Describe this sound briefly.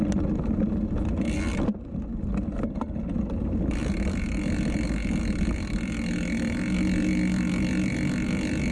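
Steady wind and road rumble on the microphone of a camera riding on a moving bicycle.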